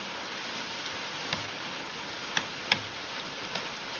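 Spoon and fork clicking against a plate four times over a steady, even hiss.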